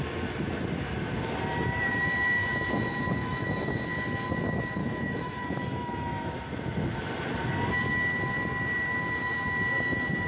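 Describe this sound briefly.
Train running on the rails, heard from an open carriage window, with five loud train whistle blasts over it.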